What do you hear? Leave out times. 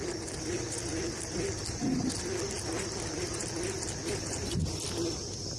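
A dove cooing repeatedly and faintly over a steady, faint high-pitched drone.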